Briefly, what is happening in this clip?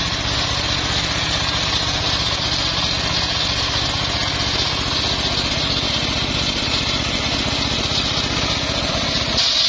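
Engine-driven homemade circular saw bench running steadily as its spinning blade rips a log lengthwise into planks: a constant engine drone under the blade's high cutting whine.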